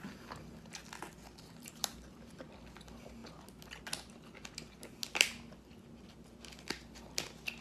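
Scattered crinkling and crackling from food being handled at the table, a string of short irregular crackles and clicks with a sharper, louder one about five seconds in.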